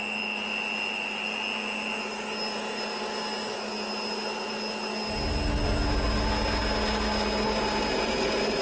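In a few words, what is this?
drill press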